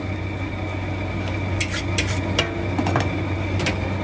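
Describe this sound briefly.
Steady hum of a hawker wok stall's burner and extractor fan, with a few sharp metal clanks of a spatula against the wok.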